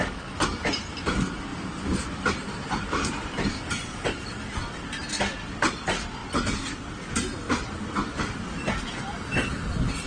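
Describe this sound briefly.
Pakistan Railways passenger coaches rolling past as the train pulls into the station, a steady rumble with the wheels clacking irregularly over the rail joints.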